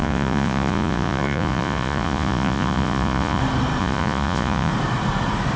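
Vehicle engine running at low speed, heard from inside the cab, its note falling gently over the first few seconds as it slows.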